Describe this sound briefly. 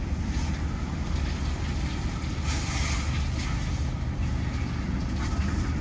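Steady low rumble of wind buffeting the microphone.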